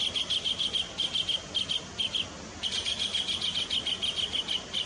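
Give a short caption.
Collared kingfisher calling.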